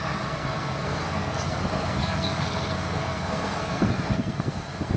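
Forage harvester chopping maize, with a tractor and trailer running alongside: a steady machine drone carrying a constant whine. About three and a half seconds in, a short spell of low, irregular thumps and crackle comes in over it.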